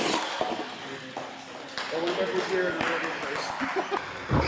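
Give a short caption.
Radio-controlled monster truck running on a concrete floor: its motor and tyres whine and scrub, with repeated sharp thumps and clatters as it lands jumps off ramps and tumbles. Voices are heard behind it.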